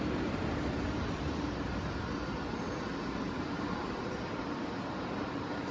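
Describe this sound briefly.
MBTA Green Line Type 7 light-rail train running along an underground station platform: a steady rumble of wheels and motors with a steady low tone underneath.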